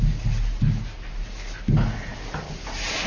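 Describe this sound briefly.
Whiteboard marker writing on a whiteboard.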